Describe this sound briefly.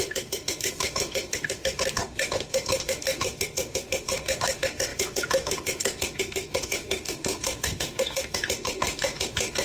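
Fork beating raw eggs in a stemless glass, clinking quickly and evenly against the glass as the eggs are whipped.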